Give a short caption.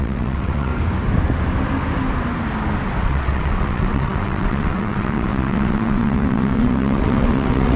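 Road traffic noise from motor vehicles.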